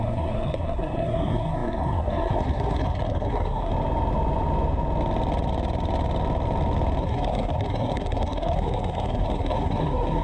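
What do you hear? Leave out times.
Helicopter in flight: the engine and rotor make a loud, steady drone that does not change.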